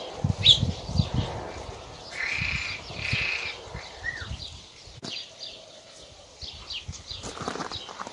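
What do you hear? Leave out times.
Handling noise of plastic drip-irrigation tubing being fitted along a wire-mesh cage: scattered light clicks and rustles, with irregular bouts of low rumble.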